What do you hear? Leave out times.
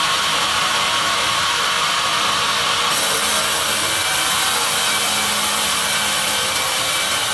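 Band saw sawmill slicing a pine cant on its log carriage: the running blade makes a steady high hiss as it cuts through the wood.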